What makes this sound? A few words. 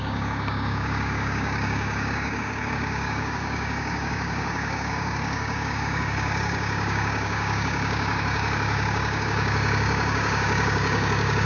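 tractor engine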